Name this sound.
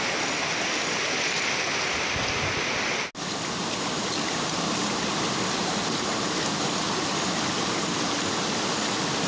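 river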